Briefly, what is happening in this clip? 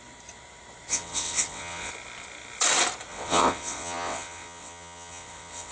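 Sprue cutters snipping small plastic kit parts off a sprue: a few light clicks.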